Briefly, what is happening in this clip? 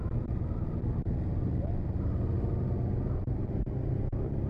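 Motorcycle engine running under way, mixed with heavy wind noise on an on-bike camera microphone; the engine note rises and falls at times with the throttle.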